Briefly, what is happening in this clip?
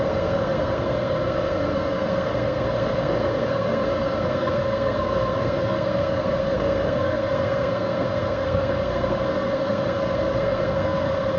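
A steady, unchanging mechanical hum with one strong mid-pitched drone, level throughout.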